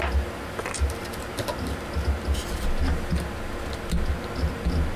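Scattered light clicks and taps of small plastic figure parts being handled, over low handling bumps; one sharper click about four seconds in.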